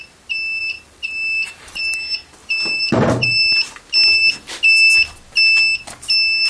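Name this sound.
turn-signal beeper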